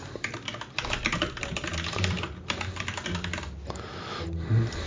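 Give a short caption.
Typing on a computer keyboard: faint runs of quick keystrokes with short pauses between them.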